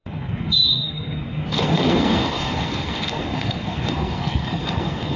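A single short, shrill whistle blast starts the race, followed about a second later by swimmers diving in and a steady sound of splashing, churning water.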